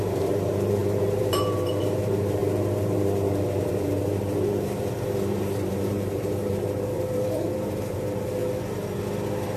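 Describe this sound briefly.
Steady electric hum of a kitchen appliance running, made of several even low tones, with a few light clinks of a spoon against a plastic plate.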